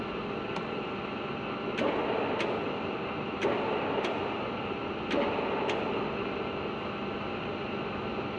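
Milling machine running with a steady hum and whine. About eight sharp clicks come as its feed control buttons are pressed, and the running noise rises briefly at several of them as the table's power feed is switched on.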